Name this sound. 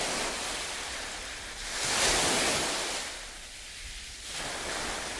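sea waves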